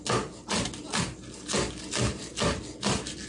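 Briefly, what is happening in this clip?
Kitchen knife chopping produce on a wooden cutting board, the blade knocking the board with each cut.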